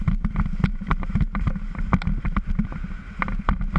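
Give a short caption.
Wind buffeting the microphone with skis scraping and chattering over firm, rough snow during a ski descent.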